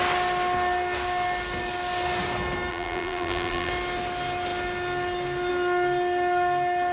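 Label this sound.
conch shell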